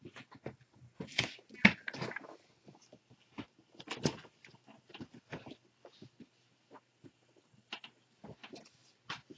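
Kittens playing and scuffling on a hard floor: scattered light taps, clicks and knocks at an irregular pace, the sharpest about one and a half and four seconds in, over a faint steady hum.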